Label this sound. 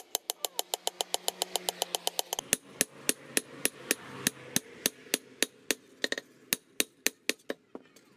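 hammer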